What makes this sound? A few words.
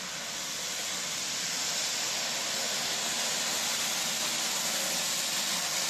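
propeller plane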